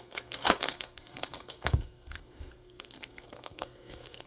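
Foil trading-card pack wrapper crinkling and cards being handled: a run of irregular light crackles and clicks, busier in the first half and again near the end.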